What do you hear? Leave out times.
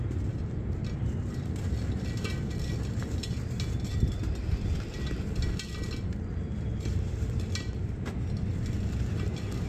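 Dry, reused sand-cement block being crushed and crumbled by hand into a terracotta clay pot. It makes a continuous gritty crackling and crunching as grains and chunks break and pour into the pot. A steady low rumble runs underneath.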